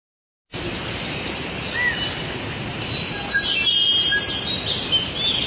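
Forest ambience: several birds chirping and whistling over a steady hiss, starting about half a second in, busiest near the middle and fading at the end.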